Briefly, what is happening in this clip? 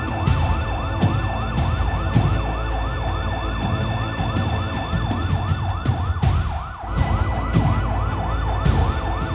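Police-style siren, a fast yelp of quickly repeating rising sweeps, over a steady beat and deep bass, as in a TV programme's closing sound bed.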